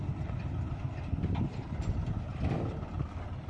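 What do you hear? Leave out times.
Swaraj 855 FE tractor's three-cylinder diesel engine running steadily while it works with a tipping trailer.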